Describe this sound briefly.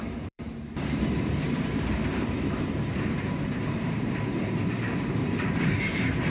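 Underground fortress train running through a tunnel, heard from aboard its open wagons: a loud, steady rumble and rattle of the wagons and wheels on the track.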